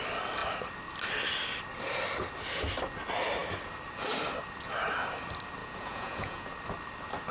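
A person sniffing close to the microphone, loudest about four seconds in, among soft breaths and a few small knocks.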